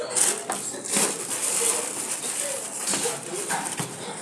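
Plastic bag crinkling and rustling as a wrapped appliance is handled in its cardboard box, with a few sharper rustles.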